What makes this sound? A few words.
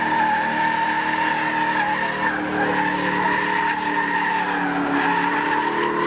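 car tyres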